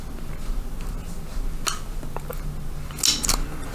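Lip gloss tube and wand being handled: a faint click about two seconds in, then a short sharp double pop a little after three seconds, the loudest sound.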